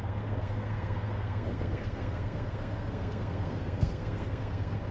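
Fire engine's diesel engine idling, a steady low drone with a constant hum. A single short knock comes about four seconds in.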